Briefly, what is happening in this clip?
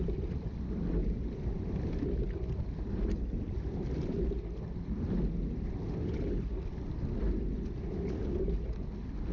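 A rowing shell moving through water, with wind rumbling on the deck-mounted microphone and water rushing along the hull. Occasional faint clicks come through.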